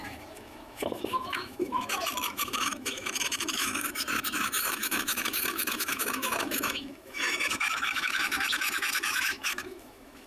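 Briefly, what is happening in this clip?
Small knife blade scraping the edge of a dry red clay ring, quick rasping strokes that crumble it to powder.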